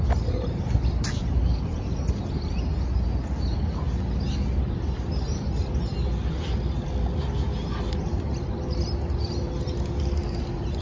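Outdoor ambience: a steady low rumble with scattered short bird chirps. A faint steady hum comes in about halfway through.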